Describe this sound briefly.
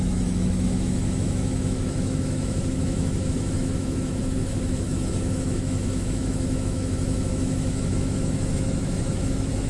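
LiAZ-4292.60 city bus under way: its engine and running gear give a steady, even hum with a faint high whine above it.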